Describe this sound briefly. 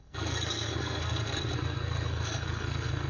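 Backhoe loader's diesel engine running steadily as its front bucket is raised and tipped, with sand scraping and pouring off the bucket onto a pile.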